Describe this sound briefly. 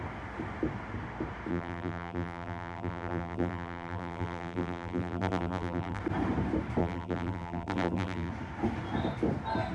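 Tobu 50090-series electric train running at speed, heard from inside the car: a steady rumble with wheels clicking over rail joints.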